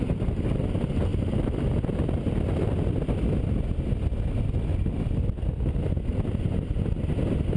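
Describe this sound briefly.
Yamaha XT1200Z Super Ténéré's parallel-twin engine running under way, heard through an open-backed camera housing with a heavy low rumble.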